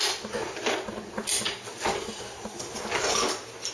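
Toy trains and track pieces clacking and knocking together as a child handles them: a few scattered sharp clicks, the loudest about one and a half seconds in and a small cluster near three seconds.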